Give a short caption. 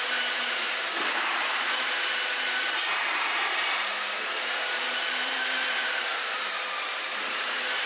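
Portable dust collector's vacuum motor running steadily, its pitch wavering slightly.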